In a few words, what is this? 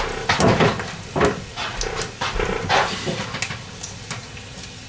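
butter knife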